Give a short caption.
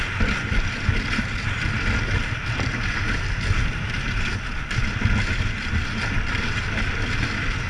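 Steady hiss of a windski sliding over snow, with wind rumbling on the microphone.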